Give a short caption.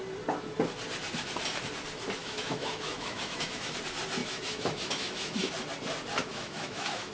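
Palette knife scraping and spreading thick oil paint across a stretched canvas in many quick, short strokes.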